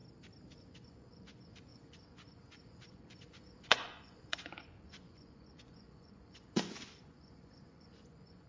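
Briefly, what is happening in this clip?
Crickets chirping steadily in the night.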